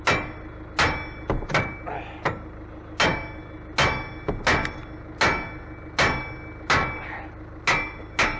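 Repeated hammer blows on metal, about a dozen, each with a short metallic ring, knocking at a jammed part that will not shift.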